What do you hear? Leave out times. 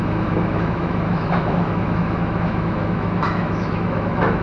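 A truck-mounted crane's diesel engine idling steadily with a low hum.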